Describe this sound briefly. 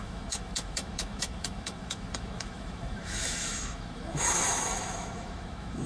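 A tired man breathing heavily.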